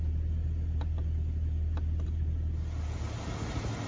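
1999 Jeep Cherokee's 4.0-litre straight-six idling steadily, freshly fitted with four-hole fuel injectors while its computer relearns the fuel mapping. First a deep drone heard from inside the cabin, then, about three seconds in, the engine heard at the open engine bay with more hiss and the injectors ticking away.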